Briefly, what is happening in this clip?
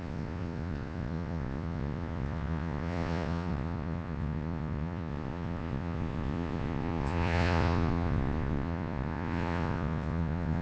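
Road and tyre noise of a car driving, heard from inside the cabin.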